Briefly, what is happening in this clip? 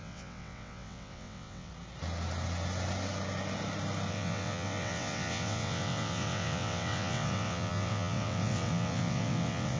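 Diesel engines of a heavy wheeled machine and the log-laden truck it is towing uphill, working under load.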